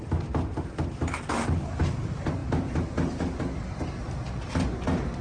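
Cleaver chopping roast meat on a wooden chopping board: a run of sharp knocks, a few a second, the loudest about a second in and near the end, over a steady low rumble.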